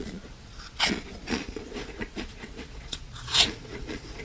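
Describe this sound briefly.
A person chewing a mouthful of Flamin' Hot Cheetos Puffs, puffed corn snacks, with irregular crunches.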